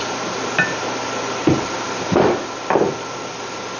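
Screwdriver and small metal engine parts knocking against a generator engine's metal housing during assembly: four short knocks in about two seconds, the first a light ringing clink, the loudest about two and a half seconds in.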